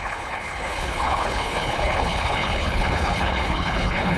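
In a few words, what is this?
train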